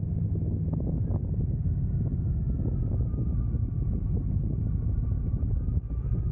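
Motorcycle engine running steadily on the move, with wind buffeting the microphone; a faint whine rises and falls in the second half.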